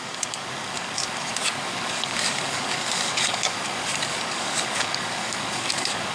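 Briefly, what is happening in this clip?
Scattered, irregular sharp crackling clicks, some in quick clusters, over a steady outdoor hiss.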